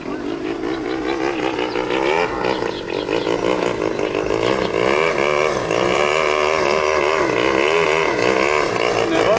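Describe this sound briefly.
Gasoline engine of a large RC aerobatic model airplane running at high power.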